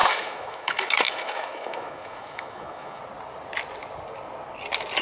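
Sharp clacks and knocks of stone on stone as geodes are tossed and handled on creek gravel: one early, a quick cluster about half a second in, and a few more near the end. A faint steady rush of the creek runs beneath.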